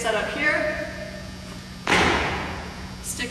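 One loud thud about one and a half seconds in: both feet landing a standing broad jump on a rubber gym floor mat, with a short echo in the large room.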